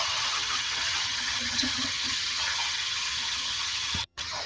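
Steady hiss from a pot of milk heating on a gas stove, just short of the boil.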